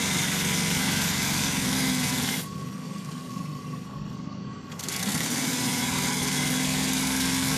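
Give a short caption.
Electric sewing machine stitching steadily through fabric at speed.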